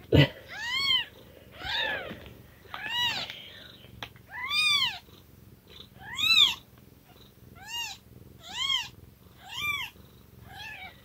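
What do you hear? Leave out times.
Newborn kittens mewing.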